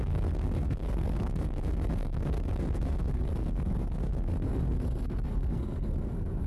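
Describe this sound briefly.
Onboard sound of a 1996 Porsche 993 Turbo Ruf THR's twin-turbo flat-six at track pace.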